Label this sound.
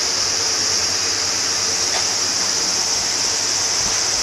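insects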